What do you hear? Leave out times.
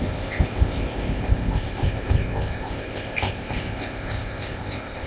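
Freight train of container and tank-container wagons rolling past: a steady rumble of steel wheels on the rails, with a few sharp clicks from the wheels and rail joints.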